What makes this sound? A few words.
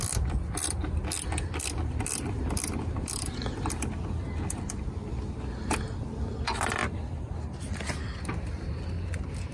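socket ratchet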